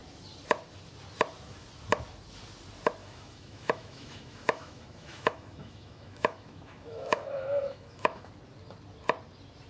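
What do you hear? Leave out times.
Steel cleaver slicing a carrot on a wooden cutting board.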